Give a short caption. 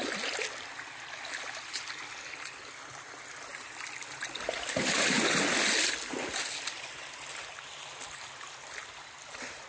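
Shallow creek water splashing.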